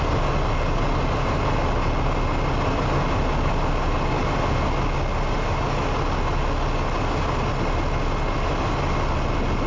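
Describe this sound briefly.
Steady drone of a ship under way.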